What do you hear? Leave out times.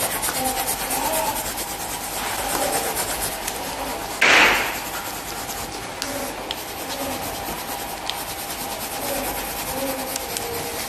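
Coloured pencil rubbing and scratching on paper as a picture is coloured in, with three sharp taps.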